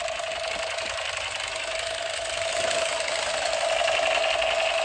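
Battery-operated light-up toy machine gun running its firing effect: a steady, fast rattling buzz over a held tone, getting a little louder about three seconds in.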